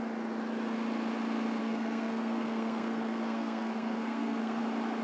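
John Deere D170 lawn tractor's V-twin engine running steadily at a constant speed, an even hum with no revving.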